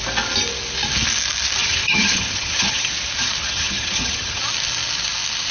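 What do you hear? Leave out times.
Stir fry sizzling in a cast-iron skillet as it is stirred.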